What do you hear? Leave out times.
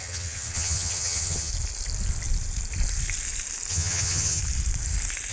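Flour-dredged crucian carp sizzling in hot oil as it is laid into a cast-iron sadj pan: a steady frying hiss.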